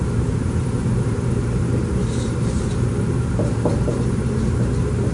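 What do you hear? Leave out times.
Dry-erase marker drawing on a whiteboard.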